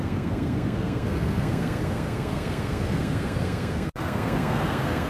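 Steady rush of ocean surf mixed with wind buffeting the phone's microphone, a low rumbling noise that cuts out for an instant a little over three and a half seconds in.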